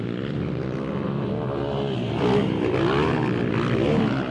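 Dirt bike engines revving during a motocross race. The pitch rises and falls with the throttle several times over the second half.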